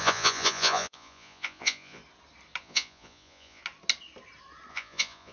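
Rapid sharp tapping of a hand tool on a granite slab, which stops abruptly about half a second in. Then a wooden ramp-walker toy steps down a sloping wooden plank, its legs clacking on the board in pairs of sharp clicks about once a second.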